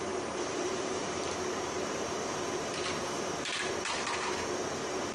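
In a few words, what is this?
rotary cutter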